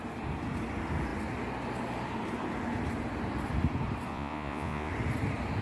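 Street traffic ambience: cars passing on the road, with wind rumbling on the microphone. The sound is a steady noise that swells and fades slightly.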